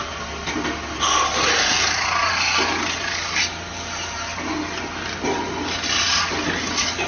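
Aluminium blank turning on a spinning lathe while a long hand-held tool is pressed against it: the tool scrapes and rubs on the metal in uneven spells, loudest about one and a half seconds in, over the steady low hum of the lathe.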